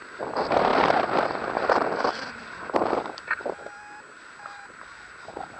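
Wind buffeting the microphone of a pole-mounted action camera in strong gusts as a tandem paraglider lifts off, then easing; two short beeps sound about three and a half and four and a half seconds in.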